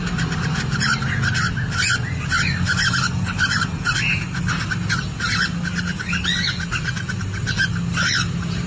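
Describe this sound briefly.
Cockatiels in breeding condition chirping and calling.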